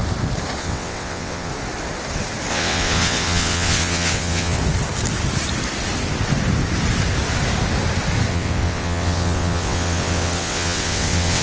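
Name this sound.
drift ice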